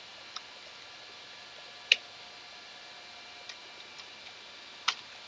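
Scattered single clicks over faint room hiss: a few sharp ticks spaced irregularly, the loudest about two seconds in and a small cluster near the end.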